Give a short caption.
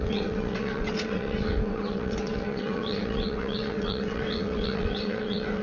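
Close-up eating sounds, with chewing and lip smacking and short sharp clicks, over a steady low hum.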